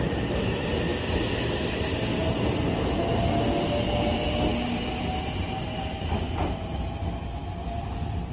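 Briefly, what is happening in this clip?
JR Central 313 series electric train pulling away, with wheels rumbling on the rails and a whine from its electric drive that rises slowly in pitch as it gathers speed.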